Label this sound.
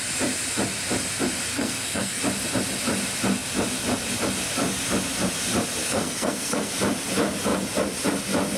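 steam locomotive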